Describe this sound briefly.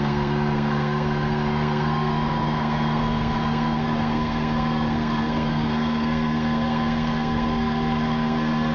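Kawasaki B1's two-stroke single-cylinder engine running under way at a steady speed.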